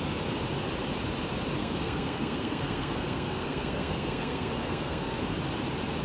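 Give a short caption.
Water pouring over a low river spillway: a steady, even rush of white water.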